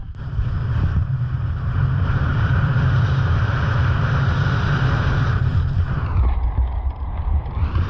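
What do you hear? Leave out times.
Snowscoot skis scraping over packed, tracked snow at speed, with wind buffeting the action camera. A quick clatter of clicks comes first.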